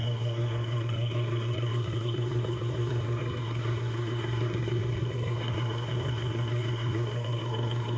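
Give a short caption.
Hegner Multicut 2S scroll saw running steadily, its reciprocating blade cutting through a thick block of wood along a traced circle; a loud, even motor hum throughout.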